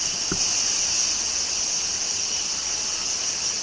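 Steady, high-pitched chorus of rainforest insects, with one faint click about half a second in.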